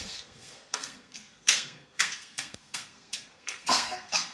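Wooden abacus beads being flicked, a quick irregular run of sharp clicks and clacks, the sound of pupils working sums on their abacuses.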